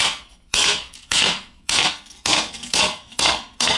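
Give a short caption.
A steady rushing noise.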